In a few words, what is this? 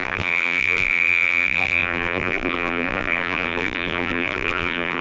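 scuba regulator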